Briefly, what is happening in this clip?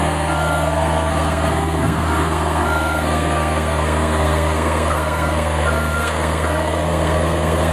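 Heavy diesel equipment engine running steadily.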